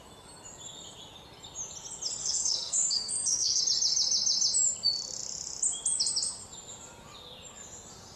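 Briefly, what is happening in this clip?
Outdoor chirping.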